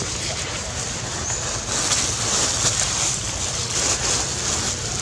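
Steady outdoor noise: wind buffeting the microphone as a low rumble, with a high hiss above it that grows louder about two seconds in.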